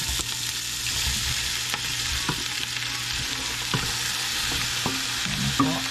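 Garlic and onion sizzling steadily in hot cooking oil in a pan, with a utensil knocking and scraping against the pan a handful of times as it is stirred.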